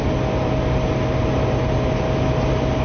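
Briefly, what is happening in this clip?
Volvo B9TL double-decker bus on the move, heard from the upper deck: the steady drone of its six-cylinder diesel with a whine on top.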